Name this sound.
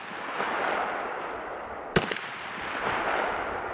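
gunshot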